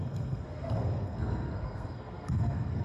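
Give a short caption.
Basketballs bouncing on a hardwood gym floor over background chatter, with a few separate sharp thuds.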